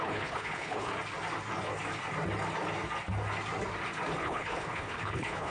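Plastic-bagged hands rustling and scattering cornstarch over baklava dough on a countertop, with a few soft low thumps as the hands pat the dough, the sharpest about halfway through.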